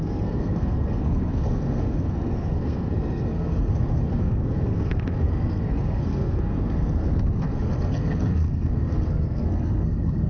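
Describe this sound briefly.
An Airbus A319's jet engines at takeoff power, heard from inside the cabin: a loud, steady roar with faint high whining tones above it, through the takeoff roll and lift-off.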